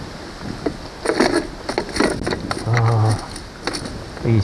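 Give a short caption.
A fish being unhooked with pliers on a plastic board in a kayak.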